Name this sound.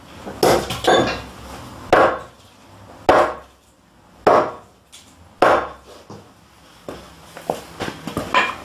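knocks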